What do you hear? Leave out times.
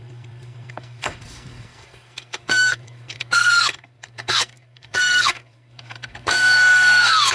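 Power screwdriver driving the screws that hold the cover onto a pond pump's impeller housing.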